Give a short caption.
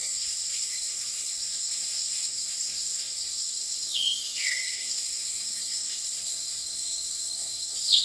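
Outdoor ambience.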